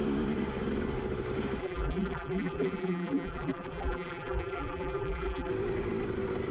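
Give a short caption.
Two-stroke motorcycle engine running hard while being ridden, its pitch rising and falling over and over as the throttle is worked on and off.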